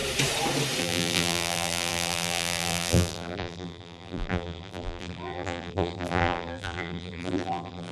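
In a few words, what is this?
hiss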